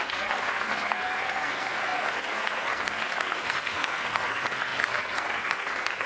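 Audience applauding steadily, a dense patter of many hands clapping, as a dance couple is welcomed onto the floor.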